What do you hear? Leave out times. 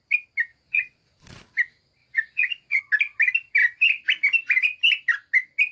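Caged yellow-vented bulbul (trucukan) singing.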